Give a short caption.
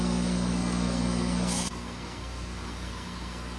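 A steady machine hum with hiss.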